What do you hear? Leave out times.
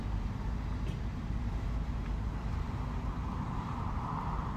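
Heavy diesel construction machinery running steadily with a low rumble, and a few faint clicks and knocks over it.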